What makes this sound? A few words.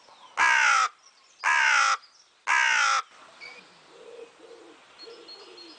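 crow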